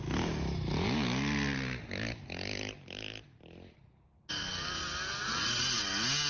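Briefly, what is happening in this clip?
Dirt bike engine revving, its pitch rising and falling as the throttle is opened and closed.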